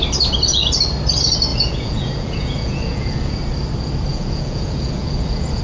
La Couarde-sur-Mer, France - Abandoned camping
Into an abandoned camping, which was very-very severely flooded in 2010, the excited European Goldfinch is singing on the top of a tree, near the old closed entrance of the camping.